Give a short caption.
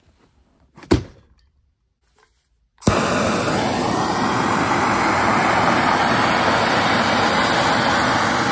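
A shipping box lands on the bench with one thunk.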